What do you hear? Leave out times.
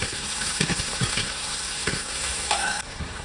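Shallots, garlic, green chillies and curry leaves sizzling in hot oil in a large metal pot while a wooden spatula stirs them, scraping and knocking against the pot.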